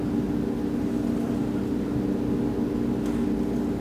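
Steady low background hum, with one faint click about three seconds in.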